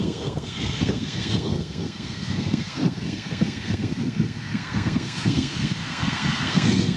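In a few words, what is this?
airplane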